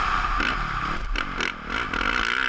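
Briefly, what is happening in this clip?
Motocross bike engine revving hard, its pitch climbing and dropping over and over as the rider works the throttle and gears around the track, with knocks and clatter from the bike over the rough dirt.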